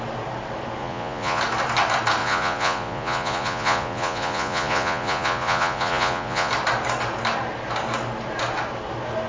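Rat rustling in dry paper cage bedding: a quick run of crackly clicks that starts about a second in and dies away near the end.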